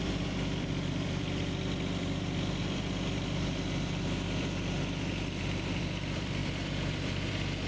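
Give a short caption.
Wacker Neuson ET24 mini excavator's diesel engine running steadily while the machine tracks.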